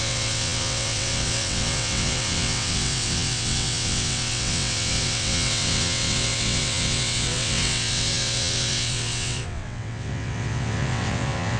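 Water-fed hydraulic concrete chainsaw cutting through a concrete wheel stop, with the engine of its hydraulic power unit running underneath. The saw stops suddenly about nine and a half seconds in, leaving the power unit's engine running steadily.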